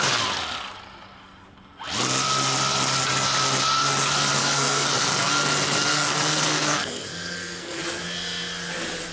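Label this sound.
lawn mower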